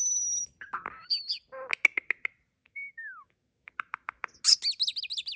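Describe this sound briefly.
European starling singing a varied, mechanical-sounding medley of whistles, clicks and rattles, ending with a quick run of falling notes.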